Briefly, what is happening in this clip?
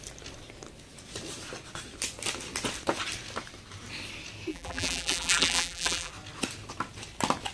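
Comic books and clear plastic packaging being handled: intermittent rustling and crinkling, with a few soft knocks as books are set down.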